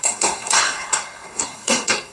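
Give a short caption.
Two flat steel wrenches clicking and clinking against a table saw's arbor nut and blade flange while the nut is loosened to take the blade off.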